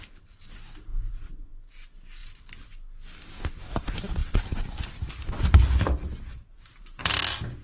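Handling noise: scattered clicks and rustling, then a louder run of dull knocks and rubbing, strongest about five and a half seconds in, with a short sharp rustle near the end.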